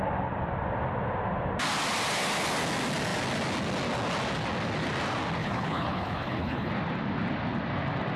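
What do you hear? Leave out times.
Twin-engine Sukhoi fighter jet taking off and climbing away, its engines giving a steady, loud rushing noise.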